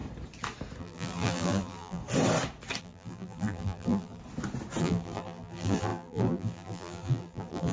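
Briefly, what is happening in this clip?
Cardboard shipping box being handled: a string of irregular scrapes and rubs of cardboard.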